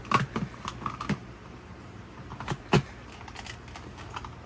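Light plastic clicks and knocks from a Dyson V6 handheld vacuum's body being handled on the bench. There are several in the first second or so and a sharper knock about three seconds in.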